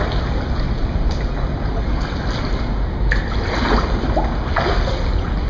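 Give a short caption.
Kayak paddle strokes in the water: gentle splashes and drips.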